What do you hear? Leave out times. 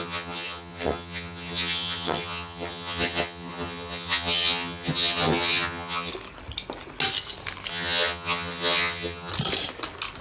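Eating at a table: chopsticks and a spoon clicking and scraping on stainless-steel plates and bowls, in scattered irregular knocks, with occasional short noisy mouth sounds of eating soupy momos.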